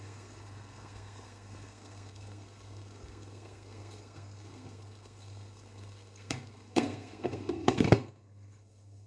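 Pot of cooked rice and peas sizzling faintly over a steady low hum, then a short run of loud clattering knocks against the pot about six and a half to eight seconds in, after which the sizzle falls quiet.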